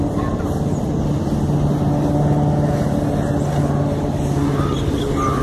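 An engine running steadily with a low, even hum, stopping about five seconds in.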